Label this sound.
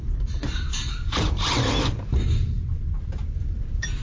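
cordless drill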